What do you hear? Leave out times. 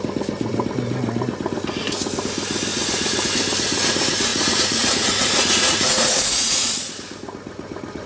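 A piston air compressor running with a fast, even pulse.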